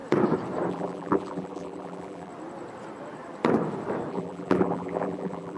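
Aerial firework shells bursting: about five sharp booms a second or so apart, each trailing off in a rolling echo.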